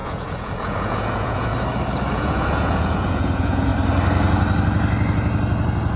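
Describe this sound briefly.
Scania T144 530's 14-litre V8 diesel idling.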